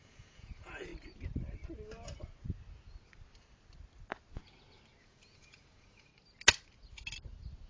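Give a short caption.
Loose soil being shoveled in and pressed down by hand, soft irregular thuds and scrapes of dirt.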